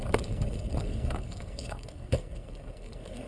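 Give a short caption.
Mountainboard wheels rolling over a concrete skatepark, a low rumble that slowly fades, with a few sharp knocks.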